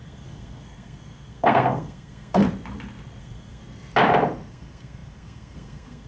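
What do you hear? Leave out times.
Pool balls knocked down onto the table one at a time as they are set out for shots: four sharp knocks with a short ring.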